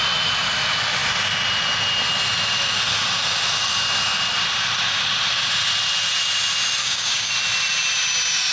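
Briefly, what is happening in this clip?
Boeing 757-2G5 airliner's turbofan engines running on the runway, a loud rush with high whining tones that drift slowly in pitch.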